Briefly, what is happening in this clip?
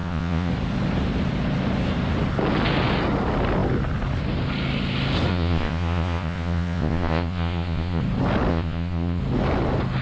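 Adventure motorcycle engine running at low road speed, its note shifting a few times as the rider changes speed, with gusts of wind buffeting the microphone.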